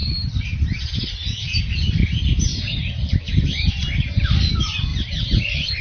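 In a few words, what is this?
birds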